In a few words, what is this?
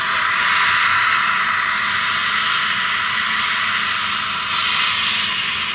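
aircraft turbine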